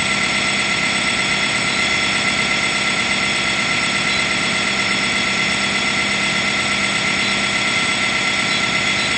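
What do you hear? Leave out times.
Steady drone of running machinery: an even hum with several held tones over a rushing noise, unchanging throughout.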